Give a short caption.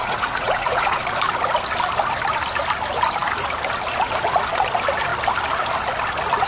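A stream of water flowing steadily, with constant small splashes and no break.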